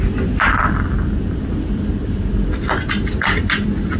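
A Chihuahua puppy's claws clicking on a hard laminate floor as it scrambles about: a sharp click about half a second in, then a quick run of four or five clicks near the end, with near silence between.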